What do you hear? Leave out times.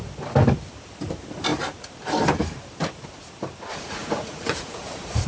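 Irregular knocks, clicks and thumps of someone moving about and handling things in the room, rummaging for stored cards.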